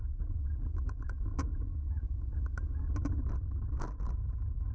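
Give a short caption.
Wind rumbling on the microphone, with the constant rattling and knocking of a 2011 Giant Trance X0 full-suspension mountain bike riding over a rocky trail.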